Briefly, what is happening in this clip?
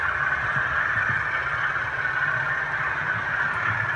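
Model HST train running steadily around a model railway helix, a continuous whirr of its motor and wheels on the track over a low hum.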